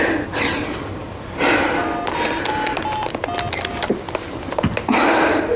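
Cellphone keypad beeps as a number is dialled: a quick string of short tones at differing pitches with small button clicks. About two seconds later a steady ringing tone sounds from the earpiece. Shaky, tearful breaths come in between.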